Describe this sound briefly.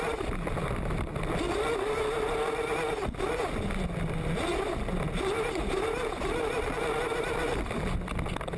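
Small nitro engine of a 1/8-scale off-road RC buggy, heard close up from on board. It revs continuously.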